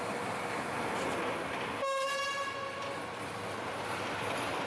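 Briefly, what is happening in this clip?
Electric locomotive hauling a container freight train past at close range.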